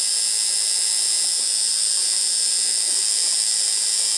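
Tattoo machine buzzing steadily, a high-pitched hum that runs without a break.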